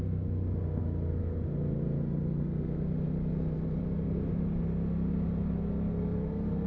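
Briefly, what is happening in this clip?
Yamaha Tracer 7's parallel-twin engine, fitted with an aftermarket DSX-10 exhaust, pulling at low road speed. Its note rises and falls with throttle and gear changes.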